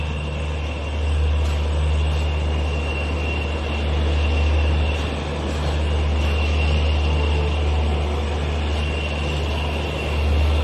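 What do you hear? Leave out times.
Passenger train running slowly into a station platform, heard from an open coach door: a steady rumble of wheels on the rails, with a thin high squeal that comes and goes.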